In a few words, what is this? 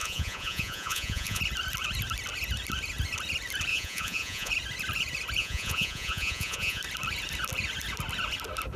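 fishing reel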